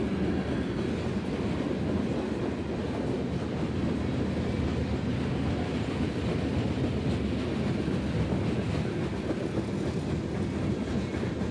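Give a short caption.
Freight train of covered hopper cars rolling past at speed: steady wheel-on-rail rumble with wheel clatter.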